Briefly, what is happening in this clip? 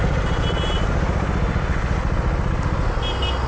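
KTM Duke 390's single-cylinder engine running at low revs with a steady rapid pulse as the motorcycle rolls slowly onto the verge and stops.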